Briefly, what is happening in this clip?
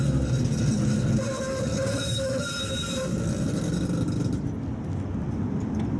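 Tatra T3 tram pulling in and slowing to a stop, its wheels rumbling on the rails.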